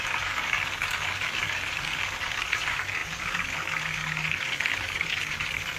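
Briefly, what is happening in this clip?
Tempeh and tofu deep-frying in hot oil in a wok: a steady, dense crackling sizzle of bubbling oil.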